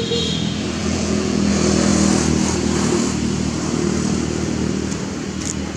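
A motor vehicle's engine passing by, its low hum growing louder one and a half to two and a half seconds in and then fading.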